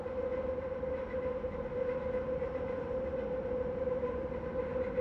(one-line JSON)
{"title": "Wassertorstraße, Berlin, Germany - U-Bahn reverberation from multiple directions", "date": "2020-11-04 16:39:00", "description": "At this point the different gaps and surfaces of the apartment buildings channel the sound of passing trains in different directions. There are multiple versions all at once. It is like a Picasso cubist painting, but in sound.", "latitude": "52.50", "longitude": "13.41", "altitude": "39", "timezone": "Europe/Berlin"}